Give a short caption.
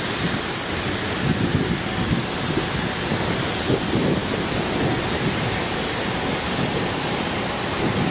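71-911EM "Lvyonok" low-floor tram approaching on its rails: a steady rumble and hiss.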